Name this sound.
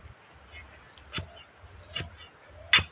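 digging bar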